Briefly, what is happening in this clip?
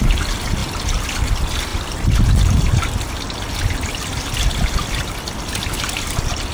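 Wind buffeting the microphone in gusts.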